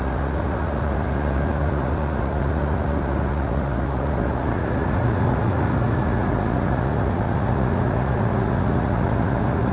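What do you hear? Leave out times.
Comco Ikarus C42B ultralight's engine and propeller droning steadily in cruise, heard inside the open cockpit.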